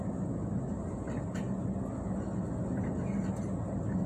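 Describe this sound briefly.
Moving diesel passenger train heard from inside the car: a steady low engine drone with the wheels running on the rails, and a few faint clicks.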